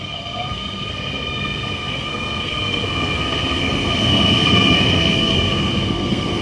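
Electric multiple-unit passenger train pulling into the platform. A whine of several steady high tones from its electric drive sits over the rumble of wheels on rail, growing louder as it draws alongside. There is a short knock near the end.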